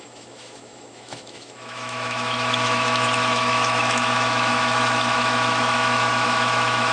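Norwalk juicer's electric hydraulic press starting up a little under two seconds in and then running with a steady, even hum while it presses the juice out of the cloth-wrapped pulp.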